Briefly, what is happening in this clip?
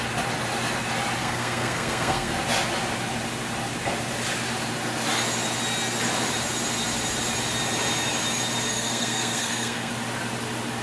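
A Dixie Narco 5591 vending machine's refrigeration unit running.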